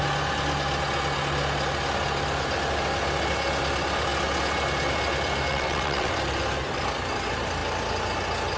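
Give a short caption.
Self-loading concrete mixer's diesel engine running steadily, its note shifting now and then as the mixing drum assembly swings round.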